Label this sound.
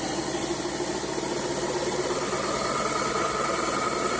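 pressure washer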